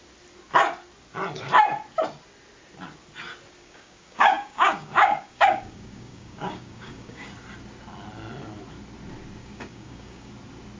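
Dogs barking in play: one sharp bark, then a short run of barks, then four quick barks about a third of a second apart, after which only a few faint sounds follow.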